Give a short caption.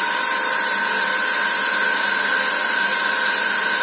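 Thread rolling machine running steadily as it rolls threads onto steel rod.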